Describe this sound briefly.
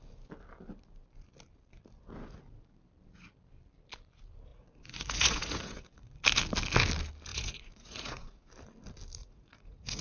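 Crunchy soap cubes and strips crushed by hand, the pieces crackling and crunching as the fingers squeeze them.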